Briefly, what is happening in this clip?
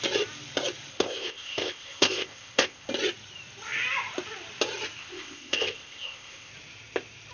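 Metal spatula scraping and clacking against a steel wok in quick, irregular strokes as sliced pork is stir-fried, over a faint steady sizzle.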